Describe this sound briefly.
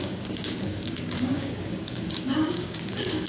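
Small instant-ramen seasoning packet crinkling and tearing as it is worked open by hand, with many quick small crackles.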